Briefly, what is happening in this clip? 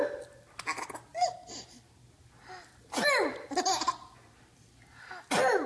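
A five-month-old baby giggling in about five short bursts of laughter with pauses between them.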